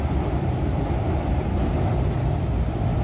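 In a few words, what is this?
diesel locomotive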